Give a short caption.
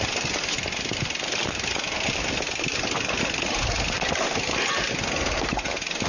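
A bicycle being pushed along by hand, its rear-hub freewheel ticking, with scattered clicks and knocks throughout.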